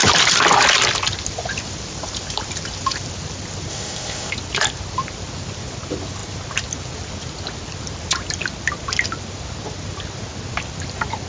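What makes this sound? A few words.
water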